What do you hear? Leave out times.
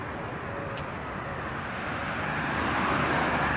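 Road traffic noise.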